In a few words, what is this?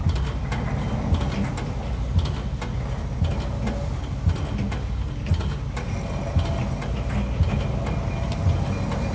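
pile driver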